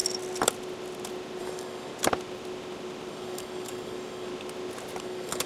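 Steady room hum with a faint constant tone. Two sharp clicks sound about a second and a half apart, followed by a few lighter ticks.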